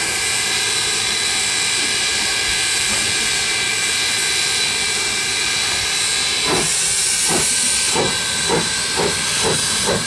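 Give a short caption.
QR PB15 class steam locomotive hissing steam steadily, with faint steady tones in the hiss.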